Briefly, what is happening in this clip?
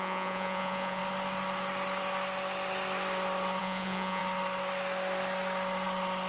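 Handheld immersion blender running in a stainless steel saucepan of thick soap batter at trace.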